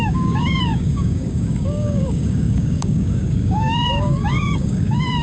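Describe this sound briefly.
Baby monkey giving short, arching high-pitched cries in two runs of several calls, with a few single calls between: distress calls. Under them runs a steady low background noise.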